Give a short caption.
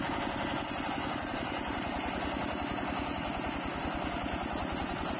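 Stationary single-cylinder diesel engine running steadily, belt-driving a circular saw.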